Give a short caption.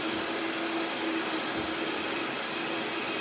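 High-powered countertop blender running on a green smoothie of greens, fruit and yogurt.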